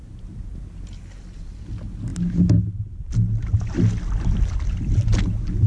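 Wind rumbling on a body-worn microphone aboard a plastic kayak, with several short sharp knocks and clicks from the paddle and fishing rod being handled.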